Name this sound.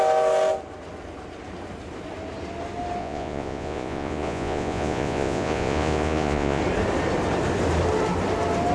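steam whistle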